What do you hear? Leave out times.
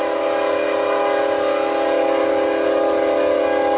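CSX GE ES44AH diesel locomotive's air horn sounding two long blasts, a chord of several steady notes, for the grade crossing ahead.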